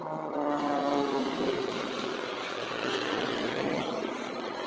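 Jet Pitts aerobatic biplane flying its display, the propeller engine note sliding down in pitch during the first couple of seconds and then holding lower, over a steady rushing noise.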